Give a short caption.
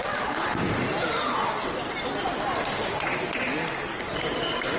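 Table tennis balls clicking sharply against tables and bats at irregular intervals from play on other tables, over a background murmur of voices.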